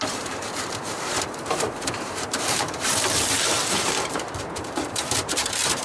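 Thin sheet-metal stove chimney pipe being handled and fitted together: rubbing and scraping of the metal with a few sharp clicks, and a longer rustling scrape about two and a half seconds in.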